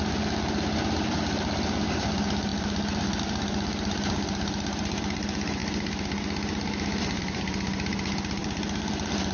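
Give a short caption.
Engine-driven rice threshing machine running steadily at a constant speed while it threshes rice, threshed grain pouring out of its chute into a sack.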